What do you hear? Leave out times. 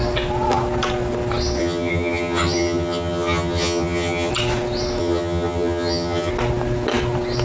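A person chewing frog adobo and rice close to the microphone.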